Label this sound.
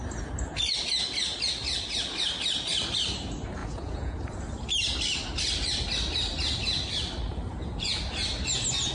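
songbird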